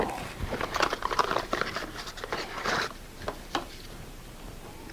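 Rustling and small clicks of gloved hands handling a new motorcycle oil filter, busy for the first three seconds, then a few single clicks.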